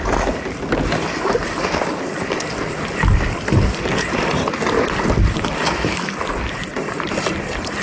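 Steady hiss of wind and water on an anchored fishing boat, with a few dull knocks on the boat, the loudest about three seconds in, another half a second later and one more near the middle.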